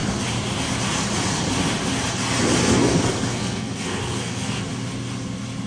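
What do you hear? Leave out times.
Seismic test rig shaking a steel test frame and a suspended grooved-coupling pipe run, driven by a large hydraulic actuator.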